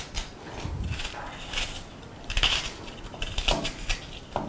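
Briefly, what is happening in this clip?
Small kitchen knife cutting pieces off an onion held in the hand: quiet, irregular crisp cuts.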